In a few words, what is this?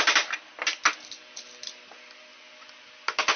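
saw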